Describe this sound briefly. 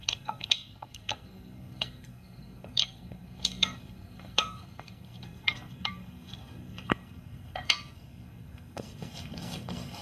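Irregular light metallic clinks and taps as bolts and a steel coil-spring retainer cup are handled and set onto an early Ford Bronco front axle spring perch, a few of the knocks ringing briefly.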